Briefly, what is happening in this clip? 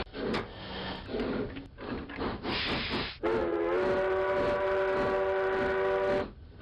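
Steam locomotive sounds: rhythmic exhaust chuffs.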